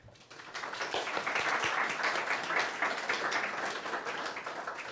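Audience applauding: many hands clapping, building up within the first second and tapering off near the end.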